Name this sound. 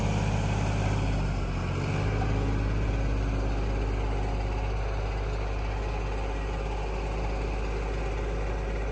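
tractor engine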